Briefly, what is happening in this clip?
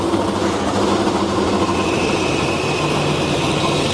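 Milling machine running, its five-flute end mill side-milling a small mild-steel part to length in light passes: a steady motor and spindle sound with a high whine that comes and goes.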